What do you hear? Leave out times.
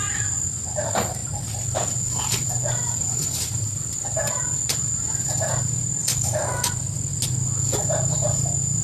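A steady, high-pitched insect drone with scattered sharp clicks throughout; the clicks are the loudest sounds.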